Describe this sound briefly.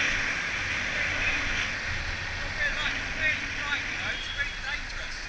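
Steady rush of wind and road noise on a helmet camera's microphone while cycling along a street with traffic.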